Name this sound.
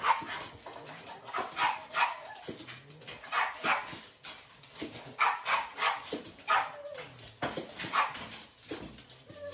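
dog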